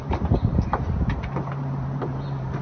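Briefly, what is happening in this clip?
Outdoor ambience.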